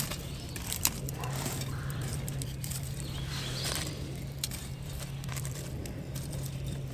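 Dry sticks being handled and laid on campfire coals around a steel cup, giving scattered light clicks, knocks and rustles, over a steady low hum.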